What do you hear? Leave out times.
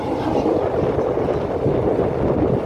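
Passenger train coach running on the rails, heard at an open window: a steady rumble and rattle of the wheels.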